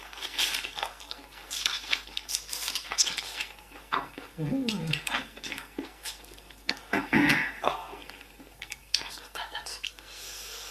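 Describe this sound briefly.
Close-miked mouth sounds of people eating chicken feet with their fingers: wet sucking, lip-smacking and chewing, full of short clicks.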